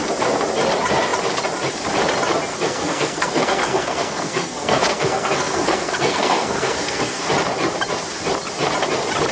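Steady steam hissing with irregular mechanical clatter from a 1915 Baldwin 0-6-2T tank steam locomotive, heard inside its cab.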